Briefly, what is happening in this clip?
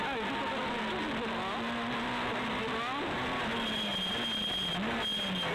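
Onboard sound of a Peugeot 106 S16 rally car's 1.6-litre 16-valve four-cylinder engine driven hard, over road and wind noise. Its note holds, climbs through the revs.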